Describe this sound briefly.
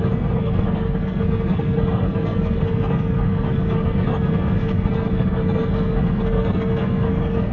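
Airbus A319 cabin noise on approach: the jet engines and airflow make a steady rumble and hiss with a constant whine.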